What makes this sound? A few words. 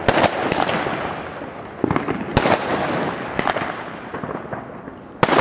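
fireworks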